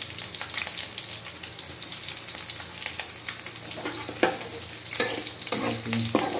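Garlic and green chillies sizzling and crackling in hot oil in a steel kadhai. From about three and a half seconds in, a slotted steel spoon stirs them, scraping and knocking against the pan several times.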